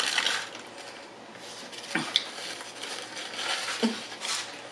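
Paper burger wrapper crinkling as a half-eaten burger is set down in a cardboard tray, fading within the first second, then quieter rustling of a paper napkin, with two short sharp clicks about two seconds apart.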